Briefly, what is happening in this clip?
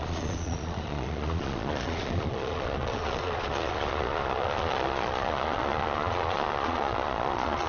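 Narrow-gauge Alishan Forest Railway train running: steady rumble of wheels on rail, heard from a carriage window.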